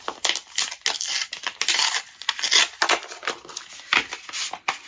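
Hands rustling and crinkling paper packaging while unpacking a mail-order parcel, with many small clicks and taps.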